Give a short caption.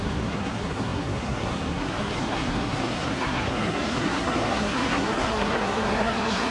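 Outboard-powered center-console boats running at speed: a steady engine drone over the rush of hull spray and churning water, with wind on the microphone.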